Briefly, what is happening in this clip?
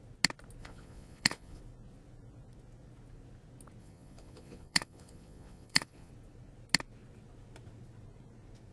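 Computer mouse button clicking.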